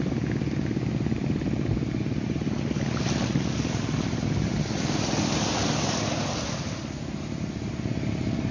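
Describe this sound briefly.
Small waves washing up and surging in the shallows of a beach, in several swells, over a steady low engine hum.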